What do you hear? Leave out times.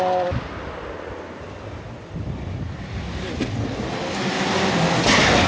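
Rally cars driven hard on a gravel stage, one after another: engines revving up and dropping back through gear changes.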